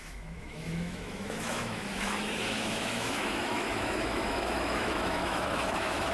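Rumble and hiss of an approaching vehicle, building steadily.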